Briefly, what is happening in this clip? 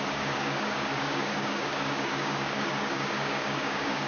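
Fan running steadily: an even, unchanging airy hiss with a low hum beneath it.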